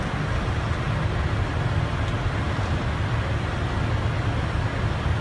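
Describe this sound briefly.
Steady rush of airflow and engine noise heard inside an airliner cockpit in cruise.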